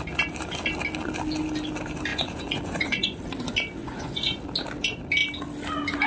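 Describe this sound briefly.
A plastic sack of flour crinkling and rustling in gloved hands as flour is poured into a ceramic bowl, with many quick irregular clicks and light clinks.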